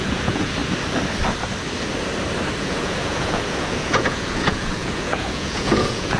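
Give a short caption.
Steady rushing of whitewater rapids, heavy in the low range.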